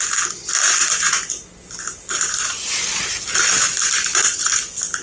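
A crinkly plastic snack bag of Cheetos Crunchy Buffalo being handled and crumpled, crackling in uneven bursts.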